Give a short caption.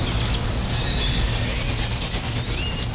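Outdoor ambience: a steady low wind rumble on the microphone with small birds chirping and trilling on and off throughout.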